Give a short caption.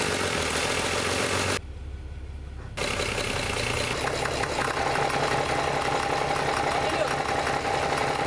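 Overhauled 230 hp Mercedes marine diesel engine running loud in an engine room during a gearbox test, with a steady whine riding over the engine.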